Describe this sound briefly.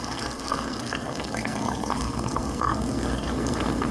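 Salt brine poured from a glass jar into mason jars of root-vegetable sticks.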